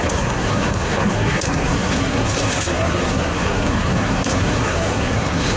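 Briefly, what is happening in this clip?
Steady outdoor street background of distant traffic, with a few short clicks and rustles scattered through.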